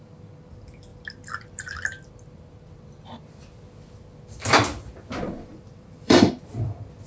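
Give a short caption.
Small ticks and taps from a glass bowl on a kitchen scale as honey and water are measured into it for a syrup.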